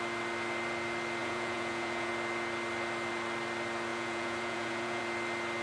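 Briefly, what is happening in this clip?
Echo backpack leaf blower's two-stroke engine running at a constant speed, a continuous rush of air with a steady hum and whine that never changes.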